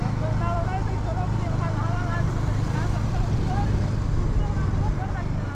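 Motorcycle engines running steadily at low revs, a constant low hum, with faint talking over it.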